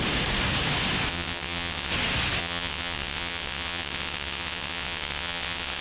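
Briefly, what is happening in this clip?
Steady heavy rain of a thunderstorm.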